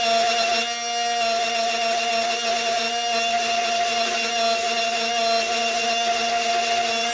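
Hydraulic forging press's motor and pump running with a steady hum as the press squeezes down a red-hot knife tang. Near the end it gives way abruptly to a fast, pulsing mechanical sound.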